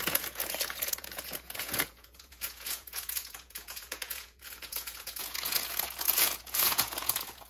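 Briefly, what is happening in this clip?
Cookie packaging, a plastic bag and paper inner packet, being torn open and crinkled by hand.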